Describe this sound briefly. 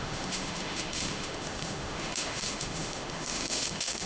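Foil wrapper of a Recon basketball trading-card pack being torn open and crinkled by hand: scattered sharp crackles.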